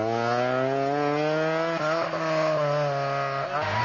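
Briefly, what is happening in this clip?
Rally car engines at full throttle.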